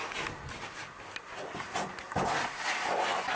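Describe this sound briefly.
Scuffing and scraping of shoes and clothing against rock as a caver squeezes through a tight crevice.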